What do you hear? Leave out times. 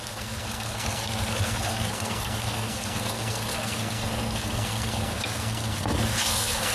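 Chopped tomatoes and fried onions sizzling in hot oil in a pan, with a spatula stirring and scraping now and then.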